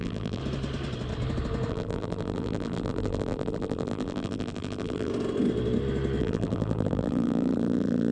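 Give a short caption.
KTM SX 125's two-stroke single-cylinder engine running as the bike is ridden, its revs rising and dropping several times with quick swoops in pitch.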